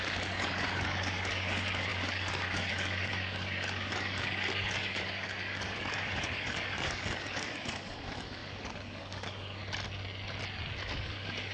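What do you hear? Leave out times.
Lego 9V train running along plastic track, picked up by a camera riding on the train.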